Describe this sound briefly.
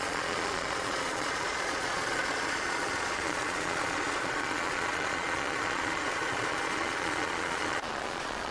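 Mercedes M110 twin-cam straight-six with K-Jetronic injection idling steadily at operating temperature, very noisy.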